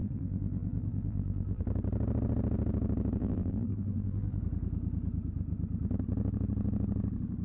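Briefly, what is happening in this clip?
Triumph Scrambler 1200 XC's 1200 cc parallel-twin engine running at low revs in slow traffic.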